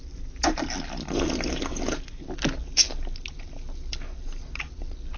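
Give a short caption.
Close-miked drinking of Diet Dr Pepper from a glass: sips and swallows.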